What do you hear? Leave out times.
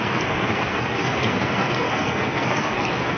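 Steady rain falling.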